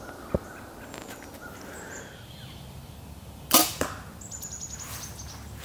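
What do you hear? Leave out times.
A compound bow shot with a field-point arrow: one sharp crack of the release.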